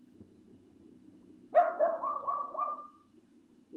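A dog barking: a quick run of about four barks about two seconds in, lasting just over a second, with one more short bark at the very end.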